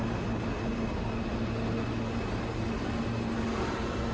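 New York City subway train running along the station platform: a steady rumble with a constant low hum. The wheels start to squeal right at the end.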